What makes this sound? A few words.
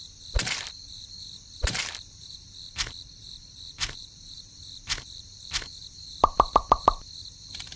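rooster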